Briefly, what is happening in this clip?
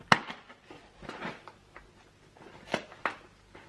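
A cardboard advent calendar door being peeled open and its packaging handled: an irregular string of short clicks and scratches.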